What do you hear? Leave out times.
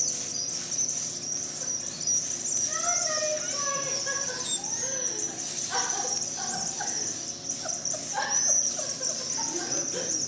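Several candy whistles blown together: a shrill, steady high whistle with rapid chirping over it that goes on without a break.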